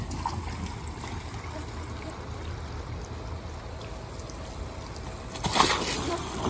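Water trickling steadily on a backyard slip and slide fed by a garden hose, with a louder wet splashing swoosh about five and a half seconds in as a child lands and slides on the wet plastic, and a smaller one just after.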